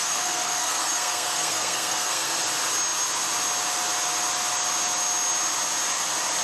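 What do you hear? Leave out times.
Canister vacuum cleaner running with a steady whine.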